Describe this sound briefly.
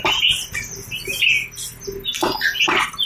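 Birds chirping in many short high chirps throughout, faint, with a few sharp clicks scattered among them.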